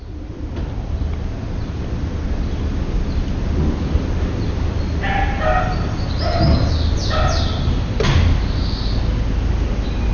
Pantokratora, Corfu, Greece - Pantokratora Square - Πλατεία Παντοκράτωρα
Birds tweeting. A dog is barking. People chatting in the background.